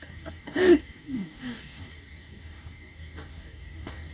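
A man's brief wordless vocal sound, like a grunt or short exclamation, about half a second in, then a couple of softer short vocal sounds. After that there is only quiet outdoor ambience with a low steady rumble and a few faint clicks.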